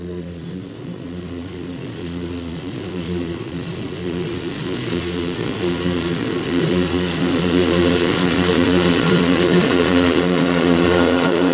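Scag Cheetah zero-turn mower running steadily while mowing thick field grass, its engine and cutting deck growing louder as it drives up to the microphone.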